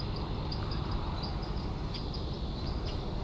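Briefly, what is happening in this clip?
Outdoor background: a steady low rumble.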